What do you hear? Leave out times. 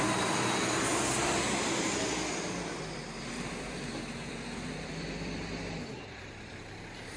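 Rear-loader garbage truck's diesel engine running, its pitch rising and falling as it pulls along.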